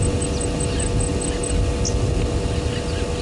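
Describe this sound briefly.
Birds calling in dry bushveld: scattered short chirps and whistles.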